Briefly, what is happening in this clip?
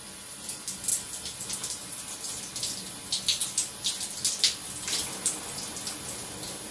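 Water draining from a handheld showerhead being changed on its metal hose, dripping and splattering onto a tiled shower floor.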